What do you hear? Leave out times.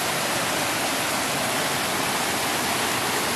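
Water pouring over a small rocky waterfall into a stream pool, a loud, steady rush.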